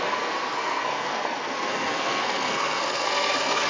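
Radio-controlled model trucks running, a steady mechanical hum with a faint whine that grows slightly louder near the end.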